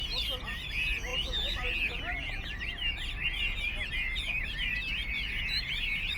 A lot of people put the cage hanging from a tree, Birdcage birds chirping, Binaural recording, Zoom H6+ Soundman OKM II